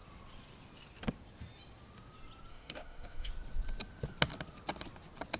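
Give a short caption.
Plastic side access cover of an inverter generator being pressed back into place: a few sharp plastic clicks and knocks.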